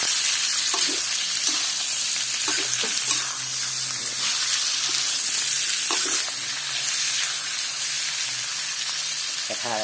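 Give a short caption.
Pork belly cubes sizzling in a hot metal electric wok, with a metal spatula scraping and turning them now and then.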